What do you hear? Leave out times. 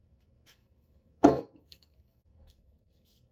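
Workshop sounds from working a pine project.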